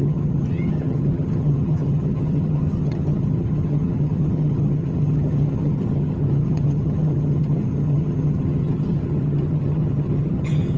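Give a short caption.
Steady airliner cabin noise during a low final approach: jet engine and airflow rumble heard from inside the cabin, with a faint steady hum running through it.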